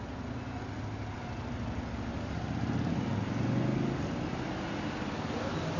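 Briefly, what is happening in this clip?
Road traffic.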